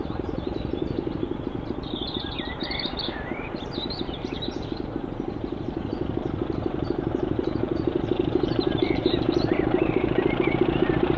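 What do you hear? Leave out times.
Class 24 diesel locomotive's six-cylinder Sulzer engine working under load as it hauls its train away from a station stop.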